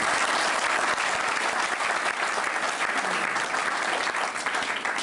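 Audience applauding: dense, steady clapping from a roomful of people that dies away near the end.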